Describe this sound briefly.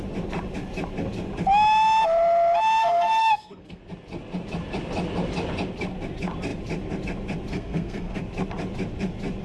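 GWR Grange class steam locomotive 6880 Betton Grange running under way, heard from the footplate: a steady rhythmic exhaust beat and rail clatter.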